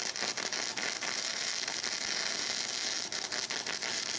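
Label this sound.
welding arc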